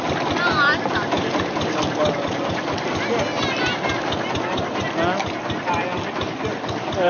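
Long-tail boat engine running steadily with a fast, even beat. Voices call out over it now and then.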